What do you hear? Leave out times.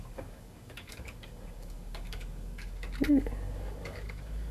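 Typing on a computer keyboard: scattered individual key clicks as an object name is typed.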